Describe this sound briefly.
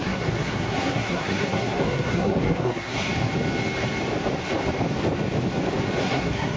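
A steady engine drone with a faint high whine over it, running evenly throughout.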